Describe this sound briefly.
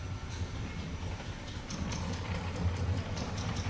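Factory-floor machinery noise.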